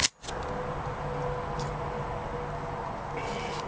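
Video camera starting a new recording: a short click with a moment's dropout just after the start, then steady low hiss of room tone with a faint hum and a brief rustle late on.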